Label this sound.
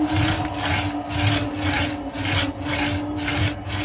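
exercise device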